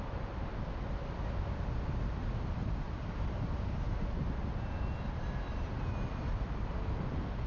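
Wind rushing over the microphone of a camera on a hang glider in flight: a steady, low rumbling noise.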